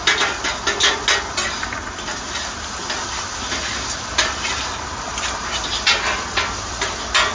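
Shrimp sizzling in butter, garlic and oil on a Blackstone flat-top griddle, with a steady frying hiss. A metal spatula and fork clack and scrape sharply against the griddle in several quick flurries as the shrimp are tossed.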